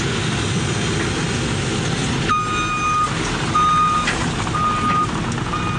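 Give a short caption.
Excavator's diesel engine running steadily, heard from inside the cab.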